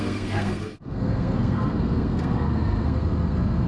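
Steady airliner cabin noise in flight: a constant low hum with an even rush of air, starting abruptly about a second in.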